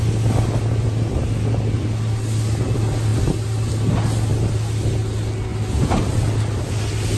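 Motorboat running at speed over the sea: a steady low engine drone over the rush of water and wind. A few sharp knocks come as the hull slaps through the chop.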